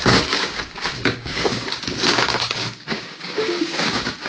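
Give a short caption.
Bubble wrap and plastic packaging crinkling and crackling as it is poked open with a ballpoint pen and pulled off a cardboard box: an irregular run of crackles with sharper snaps now and then.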